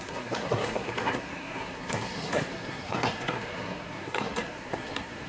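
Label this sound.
power connector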